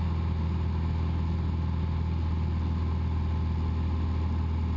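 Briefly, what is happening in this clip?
Cessna 172's piston engine and propeller droning steadily in flight.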